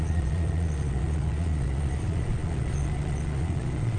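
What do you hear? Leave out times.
Diesel engine of a Peterbilt 389 glider truck under way, heard inside the cab: a steady low drone with a thin whistle that rises and falls.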